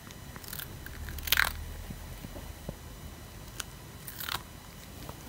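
A cat biting and chewing a raw cucumber: a few faint crunches, the loudest close to one and a half seconds in.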